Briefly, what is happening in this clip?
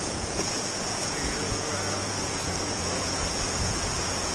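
Whitewater of a river rapid rushing and churning close around a pack raft, a steady loud rush of water.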